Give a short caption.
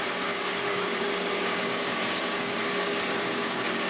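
CNC milling machine cutting a metal part with an end mill under flood coolant: a steady hiss of coolant spray and cutting, with motor whine that comes and goes as the tool moves.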